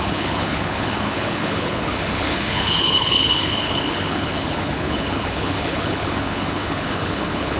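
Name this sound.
machinery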